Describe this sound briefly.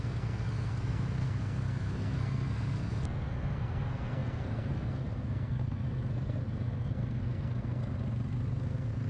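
Off-road vehicle engine running steadily at a low, even pitch while riding a trail.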